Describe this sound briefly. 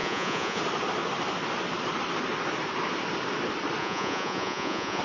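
Goods train of covered freight wagons rolling past behind a steam locomotive, a steady rushing rumble of wheels on the rails.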